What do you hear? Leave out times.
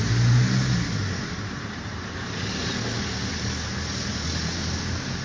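Road traffic.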